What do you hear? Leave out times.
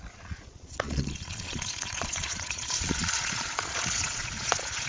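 Chopped vegetables sizzling and crackling as they hit hot oil in a small frying pan over a wood fire.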